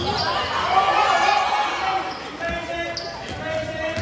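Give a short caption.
Basketball dribbled and bouncing on a hardwood gym floor during play, with players and spectators shouting and calling out continuously, echoing in a large hall.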